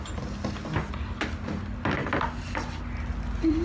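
Spoons and forks clinking and scraping on plates, a few short sharp clicks with the loudest cluster about two seconds in. A short hum-like voice sound near the end.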